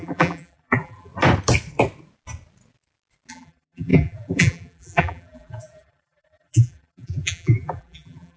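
Scattered clicks and taps of test leads and small clips being handled and clipped onto a circuit board's test points, coming in a few short clusters with quiet gaps between.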